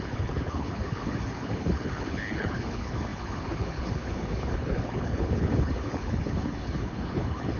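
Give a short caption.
Steam-hauled train running, heard from on board as a steady rumble.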